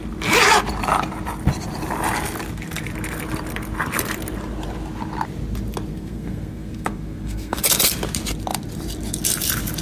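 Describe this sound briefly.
Hands handling small plastic toy-shaped containers and scattering sprinkles and glitter onto slime in a clear plastic box: scattered rustling, scraping and clicking.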